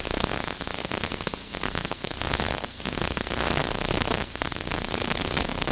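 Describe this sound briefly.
Basketball being played on a gym's hardwood court: irregular knocks of the ball bouncing and players' footfalls, over a steady hiss and low hum.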